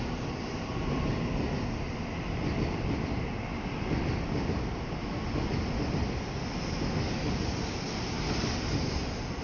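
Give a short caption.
N700a-series Shinkansen train pulling out of the platform and gathering speed.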